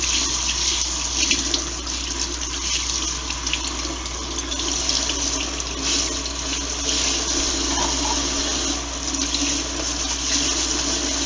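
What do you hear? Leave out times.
Steady stream of water from a pull-down kitchen faucet running into a stainless steel sink, splashing over a butternut squash as it is washed by hand.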